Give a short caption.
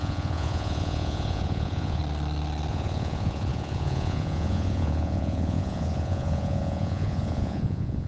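Engine of a small tracked rice carrier, loaded with sacks, labouring through deep mud.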